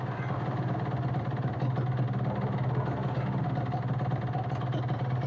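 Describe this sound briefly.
Kawasaki Ninja R's 150 cc two-stroke single idling steadily on the stand while its carburettor air screw is set for idle and throttle response after the Super KIPS power valve adjustment.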